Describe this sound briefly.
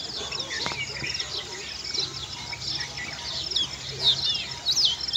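A faint dawn chorus of many small birds chirping and trilling together.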